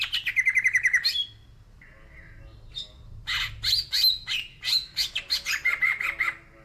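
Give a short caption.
Greater green leafbird (cucak ijo) singing harsh, sharp phrases.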